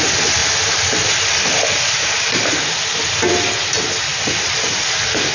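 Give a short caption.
Chicken wings in sweet soy sauce sizzling steadily in a frying pan while a wooden spatula stirs them.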